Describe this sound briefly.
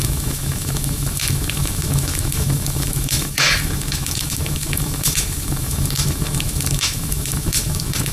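Wood fire burning in a stove's firebox: steady crackling over a low rumble.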